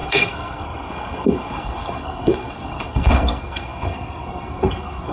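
Kitchenware being handled: about half a dozen separate knocks and clinks, the sharpest a moment after the start and another strong one about three seconds in, as a metal mesh strainer is set onto a glass carafe.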